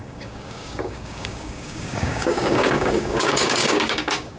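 Metal hand tools and hardware clattering and scraping as they are handled and picked through. It begins about two seconds in and comes in dense clusters of clicks, loudest near the end.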